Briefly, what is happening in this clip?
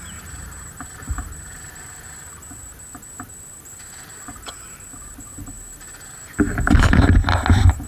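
Low rumble and a few sharp knocks on the camera's microphone.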